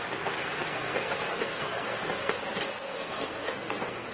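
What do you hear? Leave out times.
Passenger cars of a moving train rolling past at trackside, their steel wheels running steadily on the rails.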